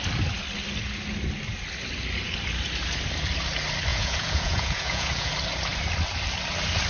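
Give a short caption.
Storm runoff trickling and running steadily into a yard drain grate that has just been cleared of clogging plant debris so the water can drain again.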